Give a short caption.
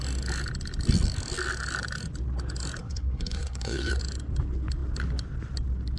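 Spinning reel being cranked steadily against a hooked fish, its gears whirring and clicking, over a steady low rumble.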